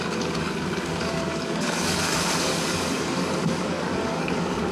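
Hot oil sizzling steadily as tempura-battered garfish deep-fries. The hiss surges louder about two seconds in as a piece goes into the oil, and a single light knock follows a little later.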